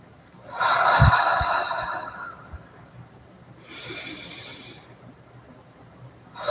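A woman's slow, deep chest breaths, done as a guided breathing exercise. There is a louder breath about half a second in and again near the end, with a softer one in between.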